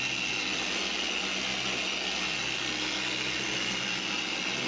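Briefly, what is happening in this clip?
Dual-action machine polisher with a foam pad running steadily against a car's door panel, a continuous high whine over motor noise, polishing the paint during a paint enhancement.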